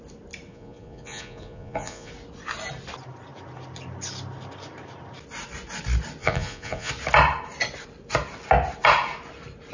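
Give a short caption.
Chef's knife cutting through a whole apple and knocking onto an end-grain wooden chopping board.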